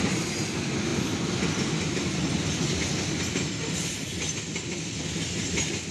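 Coal train wagons rolling past at close range: a steady rumble of steel wheels on the rails, with a few sharp clicks from the wheels later on.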